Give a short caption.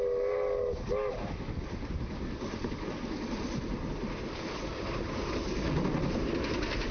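Heritage steam train passing.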